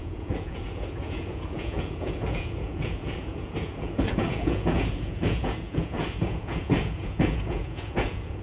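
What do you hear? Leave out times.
ICF passenger coach wheels clattering over rail joints and yard points as the train pulls out of the station, sharp knocks coming in irregular clusters over a steady low rumble of the running gear.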